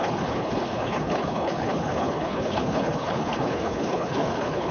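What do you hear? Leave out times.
Kurobe Gorge Railway narrow-gauge construction train, an electric locomotive hauling trolley cars, running past on the rails.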